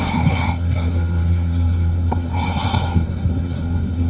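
Automatic transmission fluid draining through a funnel into the transmission fill hole, gurgling faintly twice over a steady low hum.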